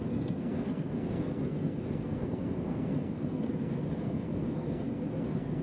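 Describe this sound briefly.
Steady low rumble of an Airbus A320 in flight, heard inside the passenger cabin: engine and airflow noise, even and unbroken.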